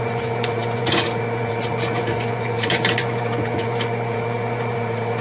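Steady hum with several fixed tones, and a few faint soft pats and squishes of hands pressing raw ground-meat mixture into a loaf.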